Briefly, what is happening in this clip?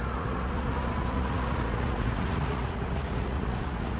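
SRT 800X motorcycle running on the road, its engine mixed with wind noise.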